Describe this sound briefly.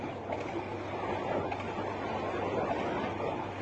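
Running noise of a moving train heard from the front of the locomotive: a steady rumble and rattle of the train travelling along the track, with a low steady hum underneath.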